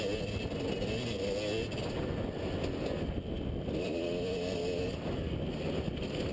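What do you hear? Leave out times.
Motocross bike engine heard from on board, revving up and falling back again and again as the rider opens and closes the throttle through the corners and straights of a dirt track.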